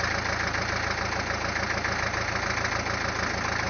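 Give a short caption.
Porsche-Diesel Master 418's air-cooled four-cylinder diesel engine idling steadily with an even knocking beat.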